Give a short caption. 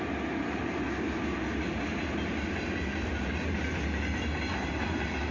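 Open gondola wagons of a long freight train rolling past at close range: a steady, loud rolling noise of steel wheels on the rails that runs on without a break.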